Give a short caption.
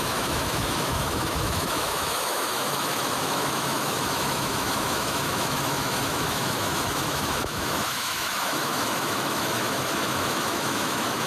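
Steady rain falling, an even hiss of water throughout.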